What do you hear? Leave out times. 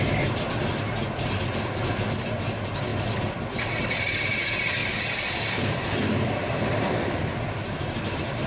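Classic American cars' engines running as the cars drive off slowly through a parking lot, with people talking in the background.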